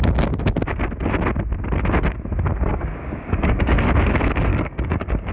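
Storm wind blasting the phone's microphone: loud, uneven gusts of deep rumbling buffeting with crackling bursts.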